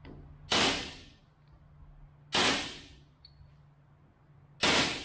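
Three hammer blows on a steel punch, staking a stretched tone ring onto a differential carrier so it grips tightly. Each strike is a sharp metallic clang that rings out for most of a second, the blows about two seconds apart.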